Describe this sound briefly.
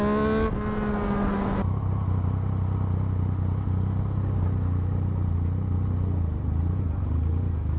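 Yamaha MT-09's three-cylinder engine with a full aftermarket exhaust accelerating hard from a drag launch.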